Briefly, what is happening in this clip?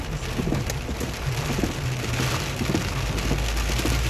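Rain pattering on a moving car, over the steady low rumble of the car driving.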